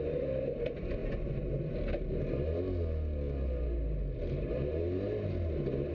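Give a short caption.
Rally Trabant 601's two-stroke engine heard from inside the cabin, running hard with the revs rising and falling.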